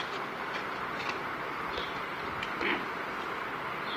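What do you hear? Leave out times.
Foil wrapper of a Kinder Ovo chocolate egg being peeled off by hand: a few faint, scattered crinkles and clicks over a steady background hiss.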